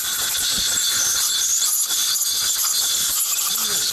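Compressed-air blow gun hissing steadily, blowing carb cleaner off the carburetor jets to dry them. The hiss starts abruptly and cuts off suddenly near the end.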